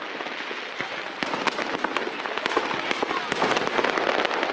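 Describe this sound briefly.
Aerial firework shells bursting in a busy display, one bang after another with no break.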